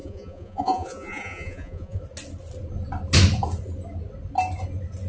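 Scattered light clicks and clinks of steel kitchenware as garlic and green chillies are handled on a steel plate and dropped into a steel mixer-grinder jar, the sharpest clink about halfway through, over a low steady hum.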